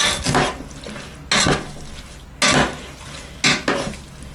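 A metal spoon stirring salad in a pot, scraping and clinking faintly against the pot's side about once a second.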